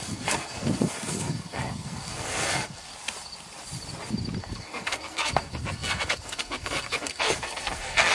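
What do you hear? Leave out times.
Irregular rustling and crackling of hands working electrical tape around a pump's drop wire, nylon safety rope and black poly pipe.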